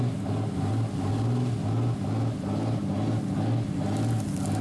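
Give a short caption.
Jeep Cherokee XJ engine working under load in deep mud.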